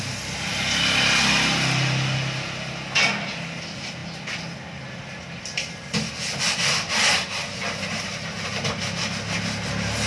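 Quick rubbing strokes of a scrub pad against the lower front panel of an upright display fridge, in the second half. A vehicle engine hums in the background at the start and again near the end.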